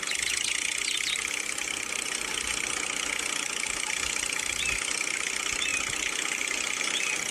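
Small motor and gears of a miniature model tractor running steadily as it pulls a loaded trolley. It gives a constant high whine with no change in pace.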